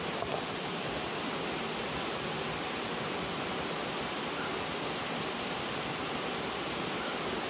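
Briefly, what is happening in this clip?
A steady rush of flowing river water.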